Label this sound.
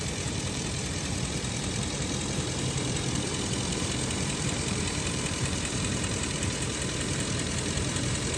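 truck engine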